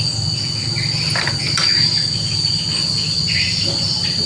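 Steady high-pitched insect trill in the background over a low hum, with a couple of faint clicks as wires and connectors are handled.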